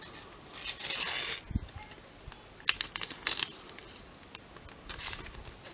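A Panini sticker packet's wrapper being torn open by hand: a rough ripping sound about a second in, then a quick run of sharp crinkling clicks around three seconds in, and a softer rustle near the end.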